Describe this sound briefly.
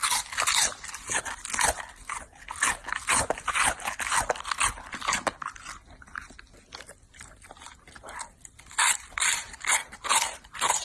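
A Siberian husky chewing something crunchy.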